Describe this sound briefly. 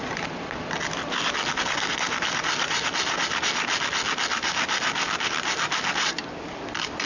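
Brisk rubbing and scraping on the dusty control circuit board of a frequency inverter as it is cleaned, in long spells of quick strokes with scattered sharp clicks.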